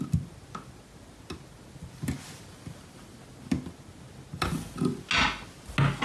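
Small metal clicks and ticks as a screwdriver works the set screw of a chrome single-lever basin mixer tap's handle. Near the end, louder knocks and a loud rustling clatter follow as hands and tools move away from the tap.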